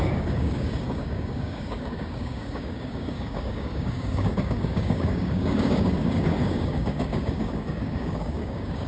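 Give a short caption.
Freight train of covered grain hopper cars rolling past.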